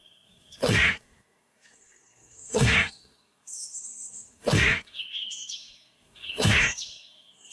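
A heavy thud repeating evenly about every two seconds, four times, over birds chirping and twittering high in the background.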